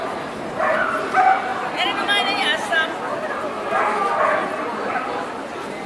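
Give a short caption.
Dogs barking and yipping over the continuous chatter of a crowd, with a few sharper yelps standing out now and then.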